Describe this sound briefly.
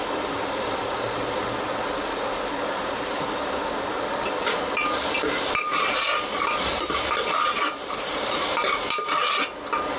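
Chopped vegetables and tomato-spice masala sizzling in hot oil inside a pressure cooker, a steady hiss.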